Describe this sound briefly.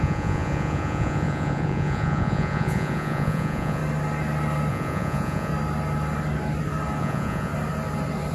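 Fire engine's engine and water pump running steadily while a hose is in use, a constant loud drone with a low hum and a few steady higher tones.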